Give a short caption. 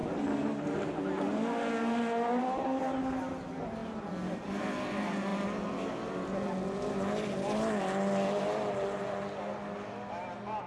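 Several rallycross cars' engines revving hard and changing gear as they race, the pitches of overlapping engines rising and falling over one another, with some tyre noise.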